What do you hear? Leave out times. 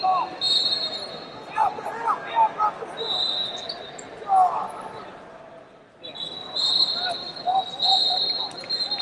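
Wrestling arena ambience: indistinct voices of coaches and onlookers echoing in a large hall, with short high-pitched whistle blasts several times and scattered knocks and thuds.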